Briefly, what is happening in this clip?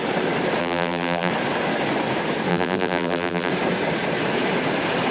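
Broad-gauge freight wagons rolling past: a steady, loud rumble and rattle of wheels on rails, with clickety-clack over the rail joints.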